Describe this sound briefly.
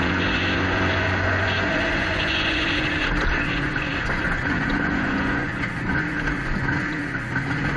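Vehicle engine pulling under load.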